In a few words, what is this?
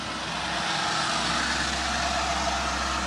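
excavator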